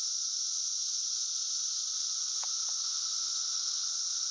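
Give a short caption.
Dense chorus of Brood XIV periodical cicadas: a loud, steady, high-pitched drone with a weaker, lower hum beneath it.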